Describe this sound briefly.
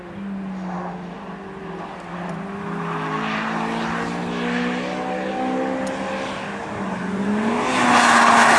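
Rally cars at full speed on a road stage, passing one after another.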